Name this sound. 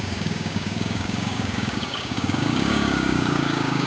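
motorcycle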